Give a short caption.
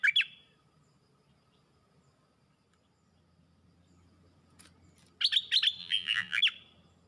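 A bulbul calling in five loud bursts of rapid repeated notes.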